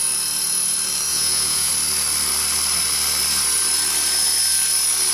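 Radio-controlled model helicopter hovering, its motor and rotor giving a steady high-pitched whine.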